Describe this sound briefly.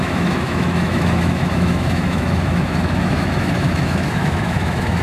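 Kubota DC-105X tracked rice combine harvester running while it cuts rice, its engine a loud, steady drone.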